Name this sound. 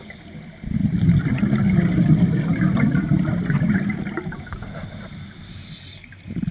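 scuba bubbles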